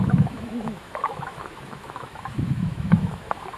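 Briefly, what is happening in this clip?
Muffled water movement heard through an underwater camera housing: low rumbling swells that come and go.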